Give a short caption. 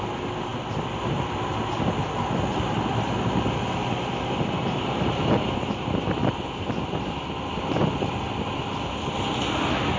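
Steady riding noise from a Honda Supra X 125 motorcycle under way: wind rushing and buffeting on the rider's microphone, with engine and road noise beneath.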